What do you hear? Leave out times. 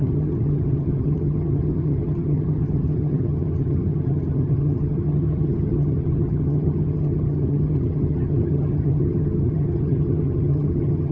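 Steady low rumble of cabin noise inside an Airbus A220-300 airliner in flight: the drone of its Pratt & Whitney PW1500G geared turbofan engines blended with the rush of air past the fuselage.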